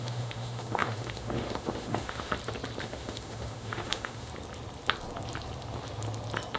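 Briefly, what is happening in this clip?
Beef brisket doenjang jjigae (soybean paste stew) bubbling in a black earthenware pot, a steady scatter of small irregular pops over a low steady hum.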